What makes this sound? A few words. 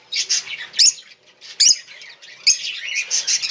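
lovebird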